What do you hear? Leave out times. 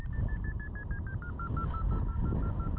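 Paragliding variometer giving its climb tone.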